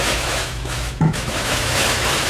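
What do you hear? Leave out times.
Thin plastic sheeting crinkling and rustling as it is pulled off a motorcycle wheel.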